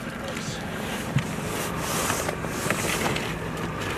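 Water swishing in a plastic bucket as a mesh dip net is worked through it to scoop live shiner minnows, with two stronger swishes about two seconds in and near the end, over a low steady hum.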